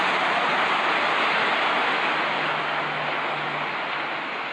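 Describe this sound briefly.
Boeing 737-800's CFM56-7B turbofan engines at taxi power.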